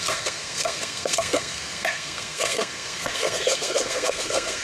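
Large kitchen knife chopping onion, then cutting cucumber into thin strips, on a wooden cutting board: irregular sharp knocks of the blade striking the board, roughly two a second.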